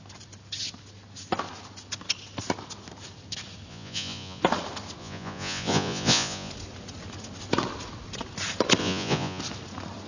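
Tennis rally: sharp pops of the ball off the rackets and its bounces on the hard court, about one a second, with players' footsteps and shoe scuffs between them. Crowd applause breaks out at the very end as the point finishes.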